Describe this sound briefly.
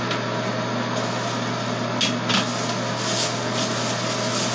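Steady mechanical hum and hiss of room background.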